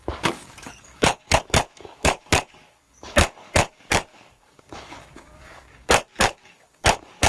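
Glock 35 pistol in .40 S&W firing rapid pairs of shots, about a dozen in all, with short pauses between groups.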